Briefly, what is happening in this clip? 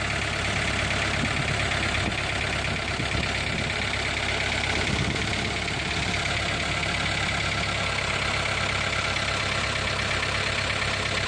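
Ford 5600 tractor's four-cylinder diesel engine idling steadily.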